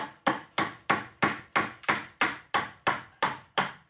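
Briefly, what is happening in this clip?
Wooden mallet driving a chisel into a timber gate post to rough out its curved top.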